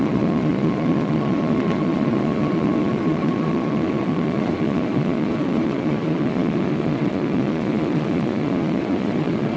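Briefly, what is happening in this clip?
Steady rushing noise inside an Airbus A319 airliner cabin, from the engines and airflow.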